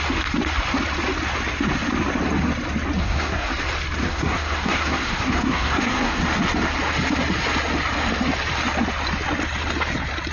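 A grade Tennessee Walking Horse's hooves splashing through shallow water at a steady gait, a quick, uneven run of splashes several times a second.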